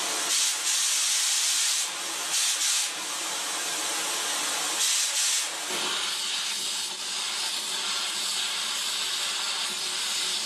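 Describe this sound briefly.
Gas torch burning with a steady, loud hiss as its flame heats a stuck roller bearing on a round baler.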